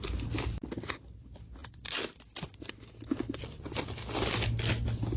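Clear plastic shrink-wrap being torn and peeled off a DVD box: scattered crinkles and sharp tearing crackles with short pauses between them.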